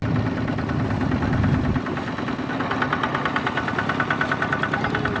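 Single-cylinder diesel engine of a two-wheel walking tractor running with a fast, even knocking beat. The low rumble drops away about two seconds in, and a sharper, higher clatter comes up about a second later.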